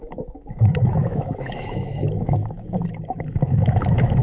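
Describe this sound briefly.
A scuba diver breathing underwater through a regulator.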